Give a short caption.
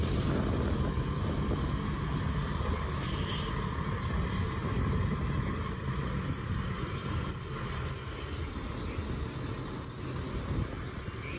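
Heavy fire truck diesel engines running as the trucks drive slowly past one after another, a steady low rumble.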